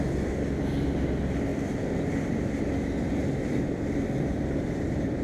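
Fishing boat's engine running steadily, a low even drone, with wind and water noise over it.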